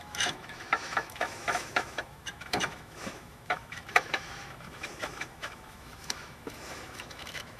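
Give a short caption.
Scattered light metal-on-metal clicks and taps as a pry bar works at the alternator's mounting tab, trying to press it back.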